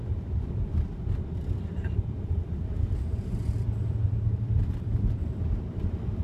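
Car driving, heard from inside the cabin: a steady low drone of engine and road noise.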